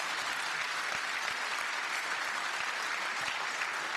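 Audience applause: a large crowd clapping, steady and loud.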